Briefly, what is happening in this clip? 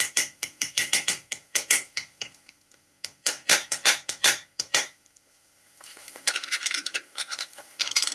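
Small ball-pein hammer tapping a driver to seat a new pinion oil seal into a Land Rover Series 3 differential nose.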